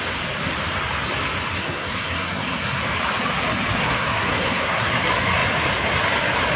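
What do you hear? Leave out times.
Park fountain running.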